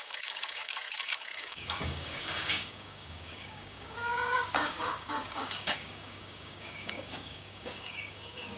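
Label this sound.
wrench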